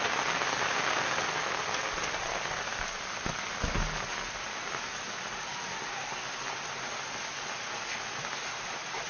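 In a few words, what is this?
rain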